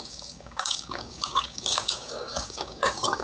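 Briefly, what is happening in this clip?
A man chewing curry and rice close to the microphone, with wet mouth and lip-smacking sounds.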